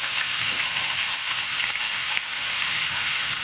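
Chopped onion, tomato and green peas frying in oil in a non-stick frying pan, a steady sizzle.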